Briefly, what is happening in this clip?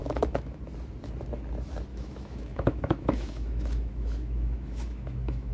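A rigid white gift box being handled as someone works at a lid that is hard to open: scattered taps, clicks and light rustling of packaging.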